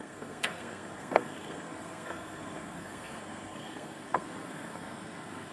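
After a moment of silence, a steady high insect hum comes in, with a few short, faint rising bird chirps and three sharp taps.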